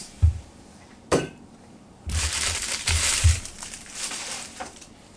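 Trading-card packaging handled on a table: a couple of knocks, then plastic wrapper crinkling for about a second and a half, and a sharp click near the end.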